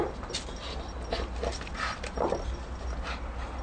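Staffordshire bull terrier chewing and tearing at a plastic traffic cone: scattered crackles and knocks of the plastic, with a few brief dog vocal sounds.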